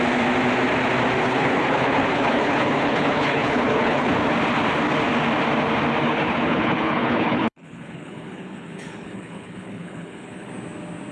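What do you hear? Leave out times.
Montreal Metro Azur rubber-tyred train pulling out.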